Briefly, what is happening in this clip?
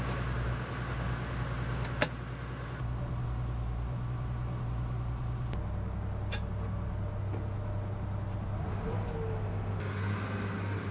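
Classic Porsche 911 race car's air-cooled flat-six engine idling steadily, with no words over it.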